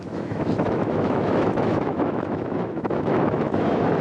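Strong wind buffeting the microphone, a steady loud rush.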